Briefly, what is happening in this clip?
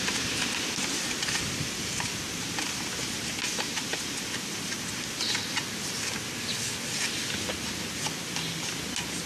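Scattered small clicks and taps of plastic and metal as a motorcycle headlight unit is handled and its bulb socket worked at, coming irregularly.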